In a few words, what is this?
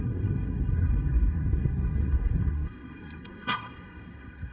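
car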